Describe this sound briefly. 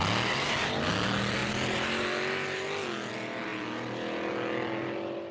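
Street race car engines revving hard at high rpm.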